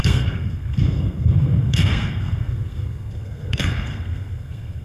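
Soccer ball struck and played on artificial turf: three sharp thuds of boot on ball, at the start, about two seconds in and near four seconds, echoing in a large indoor sports hall over a low steady rumble.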